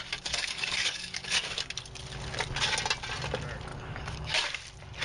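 Loose shale stones clattering and knocking against each other as they are dropped and packed into a mine opening, a string of irregular sharp knocks with one louder knock near the end.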